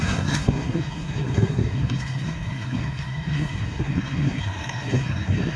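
Marshall 702 tractor's diesel engine running steadily under load as it pulls a small square baler.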